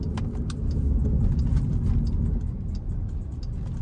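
Jeep Grand Cherokee Trackhawk's supercharged V8 running as the SUV drives, heard from inside the cabin as a steady low drone.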